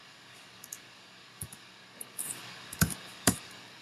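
Computer mouse and keyboard clicks: about ten light, irregularly spaced clicks, the two loudest about three seconds in and half a second later.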